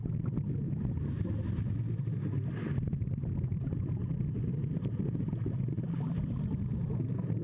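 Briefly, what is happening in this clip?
Steady, muffled low rumble of underwater ambience picked up by a camera submerged in the sea, with a few faint brief swells of higher noise.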